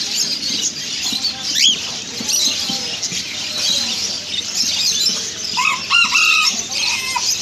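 Many caged small parrots, budgerigars, lovebirds and cockatiels, chattering and chirping together in a steady high-pitched din. A quick rising squeak comes about one and a half seconds in, and a louder call of a few pitched notes comes around five and a half to six and a half seconds in.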